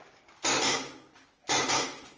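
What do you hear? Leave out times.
Paintball markers firing in rapid volleys, with paintballs striking the corrugated sheet-metal walls.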